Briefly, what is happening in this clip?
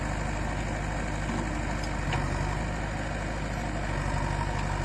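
JCB 3DX backhoe loader's diesel engine running steadily while its backhoe arm digs sandy soil.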